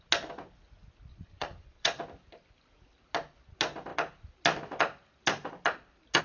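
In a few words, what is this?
wood strikes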